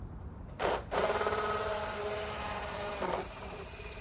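Cordless drill spinning a hole saw in reverse against house siding to start a clean hole. A short sharp burst about half a second in, then a steady motor whine over the scraping of the saw for about three seconds, stopping near the end.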